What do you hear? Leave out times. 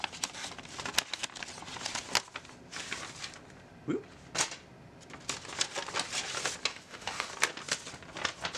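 Paper packaging being opened by hand: irregular bursts of crinkling and rustling paper with sharp crackles and clicks, in quieter and busier stretches.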